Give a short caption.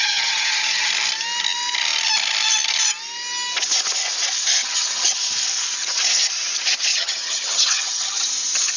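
A tool scraping old gasket material out of the sealing groove in a Northstar V8's oil pan. It squeals, high and wavering in pitch, in short strokes.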